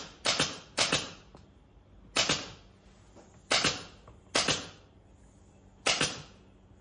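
Pneumatic upholstery staple gun firing about a dozen sharp shots at an uneven pace, several in quick pairs, as fabric is stapled to the sofa frame.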